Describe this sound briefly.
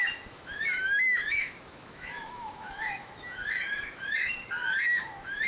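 Weka calling.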